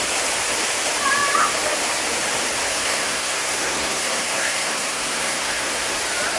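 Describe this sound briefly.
Waterfall pouring down a rock face and splashing onto the rocks below: a steady rushing of water.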